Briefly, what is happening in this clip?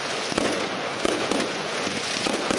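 Professional firework display: shots launching and bursting in rapid succession with dense crackling.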